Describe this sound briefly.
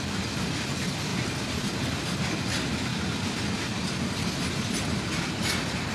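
A freight train of container flatcars rolling steadily past close by, its wheels clicking over the rail joints in a continuous clatter.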